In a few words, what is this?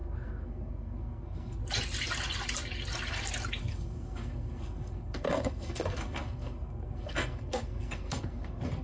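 liquid pouring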